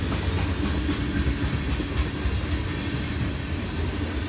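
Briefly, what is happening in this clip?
Freight cars of a Norfolk Southern mixed freight train rolling steadily past at a grade crossing, with a continuous rumble and wheels clacking over the rail joints.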